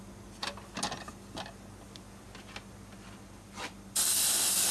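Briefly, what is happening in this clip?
Cheap Central Pneumatic (Harbor Freight) airbrush spraying thinned acrylic weathering paint, its air hissing in on-off bursts.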